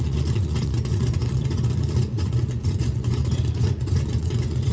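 Mud truck's new 632-cubic-inch big-block V8 with Big Chief heads running steadily: a loud, deep rumble with no revving.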